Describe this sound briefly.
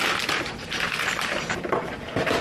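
Cardboard boxes and plastic packets being handled and opened on a countertop.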